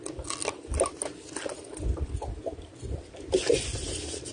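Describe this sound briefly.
Water lapping and slapping lightly against a small boat.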